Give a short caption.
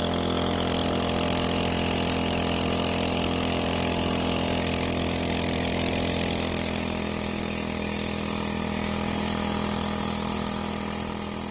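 Small red Ozeam 1.3 hp outboard motor running with a new two-blade propeller that churns the water in a test tub.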